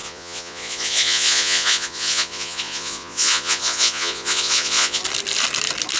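Foil wrapper of a 2020 Mosaic football trading-card pack crinkling and tearing as it is ripped open by hand. The crinkling starts about half a second in, with the loudest rips about halfway through.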